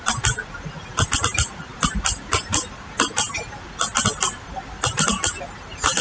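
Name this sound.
computer mouse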